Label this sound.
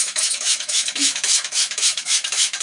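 spray bottle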